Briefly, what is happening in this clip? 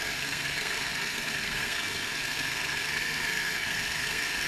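A 390 cc four-stroke kart engine running at racing speed, heard from on board with a steady hiss.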